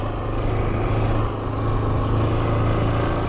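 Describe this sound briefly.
2008 Yamaha Grizzly 450 ATV's single-cylinder four-stroke engine running steadily while riding along a dirt road, with a few small changes in engine note as the throttle varies.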